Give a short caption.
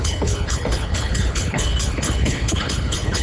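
Passenger coaches of a steam excursion train rolling past at a grade crossing, a steady rumble with the wheels clacking over rail joints.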